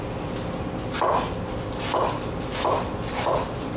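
A kitchen knife chopping on a cutting board, four separate strokes spaced about half a second to a second apart.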